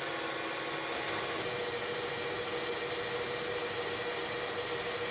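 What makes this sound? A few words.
lathe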